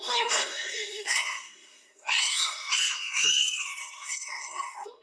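A woman's voice in short exclamations and laughter, then from about two seconds in a long high-pitched squeal lasting nearly three seconds that slowly falls in pitch.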